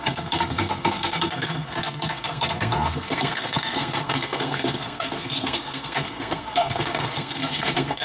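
A homemade electric string instrument, wires stretched between nails on a wooden board, being strummed and plucked by hand, giving a dense, uneven run of rapid metallic clicks and rattles.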